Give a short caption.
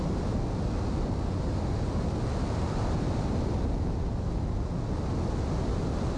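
Airflow blasting over a camera microphone mounted on a Piper Cherokee's stabilator in flight.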